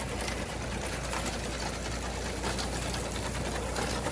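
A McCormick reaper and binder clattering steadily as it cuts and binds oats, its ground-driven cutter bar, canvases and knotter working in rapid ticks, over the steady running of the Fordson Dexter tractor's engine pulling it.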